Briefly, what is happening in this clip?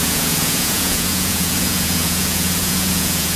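Cessna's single piston engine and propeller at full takeoff power during the climb-out of a touch-and-go, heard inside the cabin as a steady loud rush over a low, even hum.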